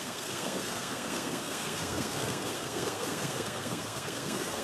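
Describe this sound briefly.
Steady rushing outdoor noise, even throughout, with no distinct events or tones.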